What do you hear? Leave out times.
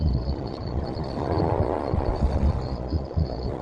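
Strong wind buffeting the microphone, a rough rumble that swells and drops in gusts, with a faint steady high tone above it.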